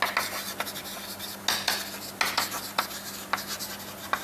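Chalk writing on a blackboard: a run of sharp, irregular taps and short scrapes as the letters are formed.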